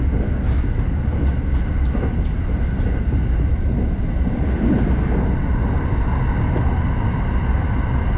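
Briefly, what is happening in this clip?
Inside a JR Sobu Line Rapid electric commuter train running at speed: a steady low rumble.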